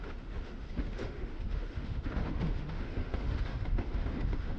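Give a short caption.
Electric mountain bike rolling over a dirt forest trail: a continuous rumble of tyres and wind on the microphone, with frequent small rattles and knocks from the bike.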